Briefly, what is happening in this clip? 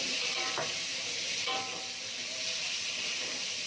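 Garlic, galangal and bay leaves sizzling in hot oil in a wok, stirred with a metal spatula. The spatula scrapes and clanks against the wok several times.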